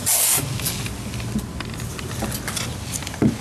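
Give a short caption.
Handling noises as a bisque doll head is turned over in the hand.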